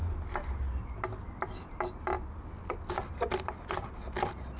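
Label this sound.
knife chopping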